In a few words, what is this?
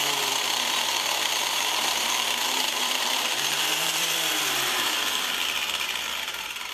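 power sander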